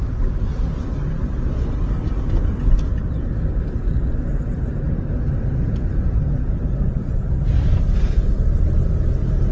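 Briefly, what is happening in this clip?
Steady low rumble of a motor vehicle running.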